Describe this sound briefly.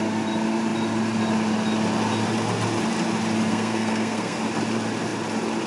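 Kubota DC-70G combine harvester running steadily with its diesel engine hum and machinery noise while harvesting rice, slowly growing a little louder.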